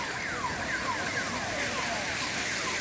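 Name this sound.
traffic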